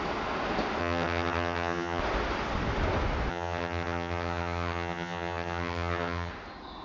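Keisei 3700 series electric train passing at about 78 km/h: a steady rushing rumble of wheels on rail that drops away suddenly about six seconds in.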